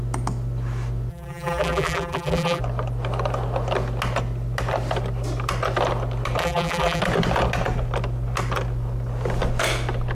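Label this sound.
computer keyboard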